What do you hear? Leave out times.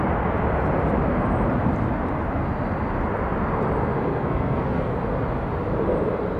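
Jet engines of an Airbus A320-family airliner at take-off power as it lifts off and climbs away.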